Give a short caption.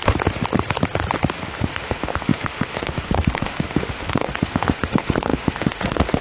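Heavy tropical rain falling, a dense patter of close raindrop hits over a steady rain hiss.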